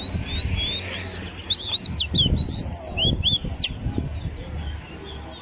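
Caged songbird singing a fast run of high, sweeping whistled notes that slur up and down, densest in the middle and stopping about three and a half seconds in.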